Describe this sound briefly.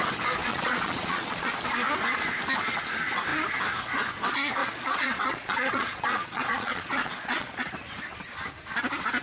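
A large flock of white Pekin broiler ducks quacking together.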